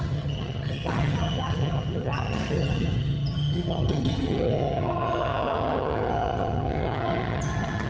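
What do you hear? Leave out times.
Pickleball paddles hitting the hollow plastic ball in a run of sharp pops, with more hits from neighbouring courts, echoing in a large gym.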